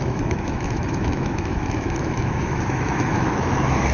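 Steady hum of road traffic, with cars driving past on the street.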